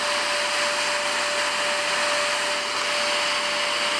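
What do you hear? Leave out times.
Handheld bedding vacuum cleaner running steadily: motor and suction noise with a constant whine.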